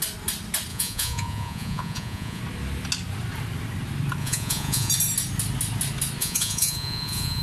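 Rapid, regular metallic clicking of a wrench working the drive-pulley nut on a scooter's belt drive, with the pulley held by a holder tool, in two runs with a pause between. A thin high squeak sounds near the end, over a steady low rumble of street traffic.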